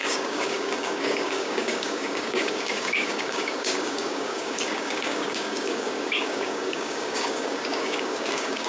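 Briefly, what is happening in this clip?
Close-up eating sounds from a person eating by hand: scattered soft wet smacks, squishes and small clicks from chewing and from fingers working food on a plate, over a low steady hiss.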